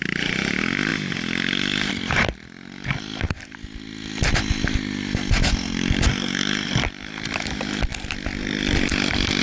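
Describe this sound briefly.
Small pit bike engine revving up and easing off again and again as it tows a plastic sled over snow, with the sled scraping and rattling.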